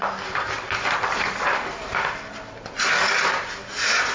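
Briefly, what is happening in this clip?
Cold Steel Pocket Bushman folding knife slicing through paper in a cutting test.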